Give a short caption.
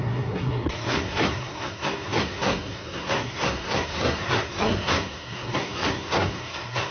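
A leafy banya broom (venik) beaten again and again against a person's body on the steam-room bench.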